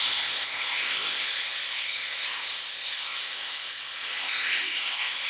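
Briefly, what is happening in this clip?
Steel wheels of loaded container flatcars rolling past on a curve, rubbing and squealing against the rails in a steady rushing hiss with faint high tones.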